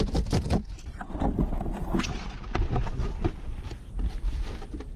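Cardboard shipping box being ripped open by hand: a quick run of sharp tearing cracks and thumps as the taped flaps give way, then the rustle and crinkle of plastic air-pillow packing being handled.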